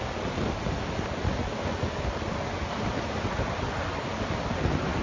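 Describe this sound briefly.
Doosan excavator's diesel engine and hydraulics running with a steady, even noise while it works a hydraulic scrap shear over a pile of scrap metal.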